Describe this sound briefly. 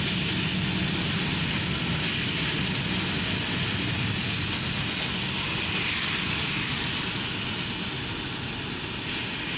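Car cabin noise on a wet road: a steady low engine and road hum with a hiss of tyres on wet pavement.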